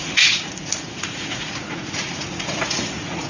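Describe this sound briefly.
Room murmur with a few scattered small knocks and clicks.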